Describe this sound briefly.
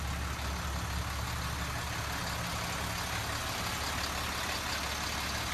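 Kenworth flatbed tow truck's diesel engine idling steadily, a low, even hum.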